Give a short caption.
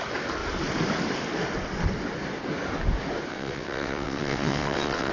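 Sea waves washing against rocks.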